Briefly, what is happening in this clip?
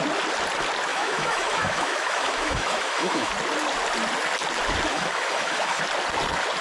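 Mountain river water rushing steadily.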